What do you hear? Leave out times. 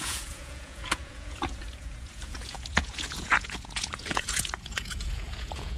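Splashing and sloshing in shallow muddy water as hands move among stranded snakehead fish, with irregular sharp splashes and wet squelches.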